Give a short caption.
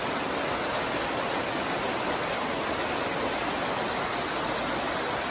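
Small waterfall splashing down a rock face: a steady, even rush of falling water.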